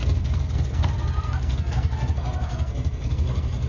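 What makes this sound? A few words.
telephone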